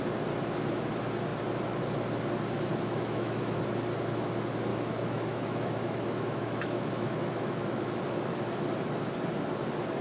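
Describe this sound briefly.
Steady hum and rush of air-conditioning and ventilation inside a stationary airport people-mover car.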